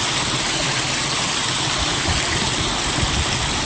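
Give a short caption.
Shallow mountain stream rushing and splashing over rocks, a steady rushing noise.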